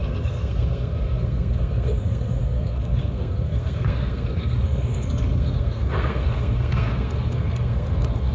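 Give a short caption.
Outdoor ambience.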